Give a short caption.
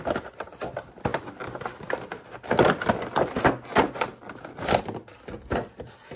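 Toy packaging being handled and opened: crackling, tearing and tapping of plastic and cardboard. It comes in four bursts of handling with quieter pauses between.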